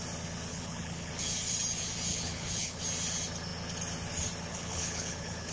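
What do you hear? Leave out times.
Japanese compact tractor's engine idling steadily under the sprayer.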